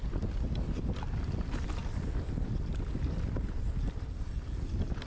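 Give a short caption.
Wind buffeting an action camera's microphone during a fast mountain-bike descent, with the bike rattling and knocking over rough trail throughout.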